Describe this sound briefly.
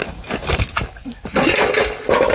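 Hand trowel scraping and spreading cement mortar, with knocks as concrete blocks are set down and tapped into place.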